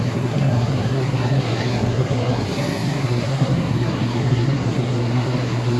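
A steady low mechanical hum over a rumbling background noise.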